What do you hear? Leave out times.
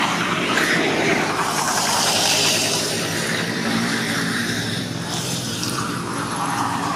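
Background road traffic.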